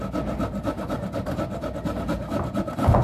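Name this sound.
scraping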